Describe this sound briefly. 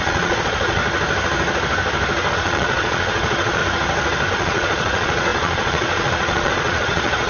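Ford 6.0 Powerstroke V8 diesel being turned over by its starter motor.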